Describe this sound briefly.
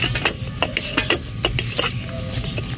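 Hands kneading soft aloo paratha dough of flour and mashed potato on a steel plate: irregular small sticky clicks and taps as the dough is pressed and folded.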